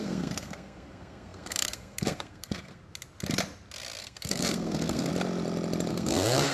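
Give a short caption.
Small two-stroke engine of a Shindaiwa brush cutter running and revved in quick throttle blips.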